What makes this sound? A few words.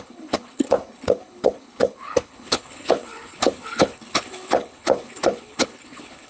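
knife chopping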